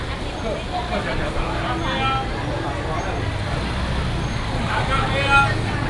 大雅公有市場, Taichung City - Public retail market
walking in the Public retail market, Binaural recordings, Sony PCM D100+ Soundman OKM II
Taichung City, Taiwan, 24 September 2017